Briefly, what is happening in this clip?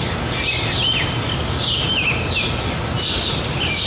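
Many small songbirds chirping and singing.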